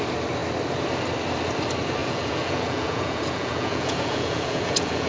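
Hot air rework gun blowing a steady stream of hot air onto a surface-mount video memory chip to melt its solder for removal. A few faint light ticks near the end.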